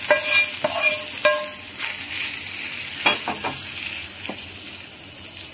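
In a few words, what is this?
cooking utensils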